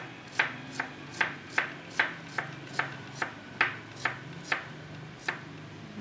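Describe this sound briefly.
Kitchen knife chopping jicama into small dice on a wooden cutting board.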